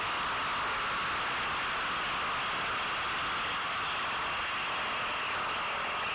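Yamaha WR250 enduro motorcycle under way on a dirt track: a steady engine drone whose pitch wavers slightly with the throttle, mixed with a hiss of wind over the camera.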